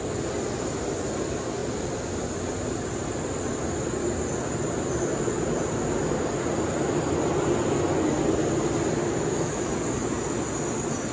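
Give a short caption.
Tokaido Shinkansen train running at speed.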